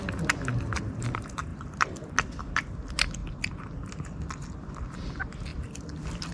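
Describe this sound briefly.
Cat eating chunky wet food from a foil tray: quick, irregular wet chewing and smacking clicks.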